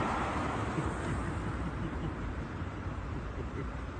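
City street traffic noise: a broad rush, loudest in about the first second and a half and then easing off, over a steady low rumble.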